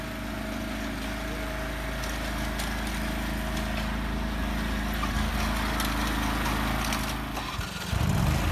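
Lawn mower engine running steadily at an even speed. Near the end it briefly cuts out and is followed by a short, louder low bump.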